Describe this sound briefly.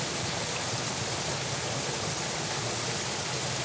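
Irrigation channel water flowing steadily: a constant even rush.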